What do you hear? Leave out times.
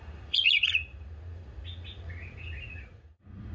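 Caged male white-eared bulbuls calling in short, bubbly, warbling phrases.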